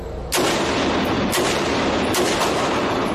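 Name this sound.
gunshot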